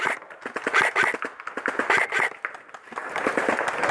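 Airsoft gunfire: a run of sharp, irregular pops through the first two and a half seconds. After a short lull, rustling of movement through the forest undergrowth begins about three seconds in.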